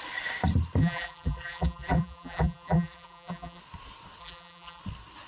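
Gloved hand sweeping broken eggshells off a wooden board: shells rustling and scraping, with a quick run of light knocks on the wood over about three seconds. One sharp click follows about four seconds in.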